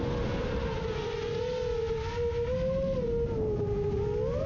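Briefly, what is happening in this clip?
Motors and tri-blade props of a 7-inch FPV quadcopter (Emax Eco II 2806.5 motors, HQ 7x3.5x3 props) whining in flight, the pitch swooping up and down constantly with throttle changes, over a rush of wind and prop wash.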